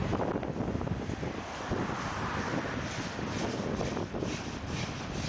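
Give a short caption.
Double-stack container train rolling past: a steady rumble and rattle of wheels on rail and well cars, with wind buffeting the microphone.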